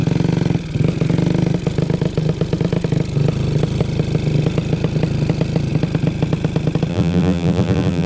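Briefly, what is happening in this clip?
Motorcycle engine, modified to sound like a helicopter, running at a steady pace with an even, rapid pulsing beat from the exhaust.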